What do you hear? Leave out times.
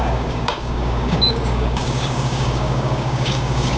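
Steady low hum of a running machine.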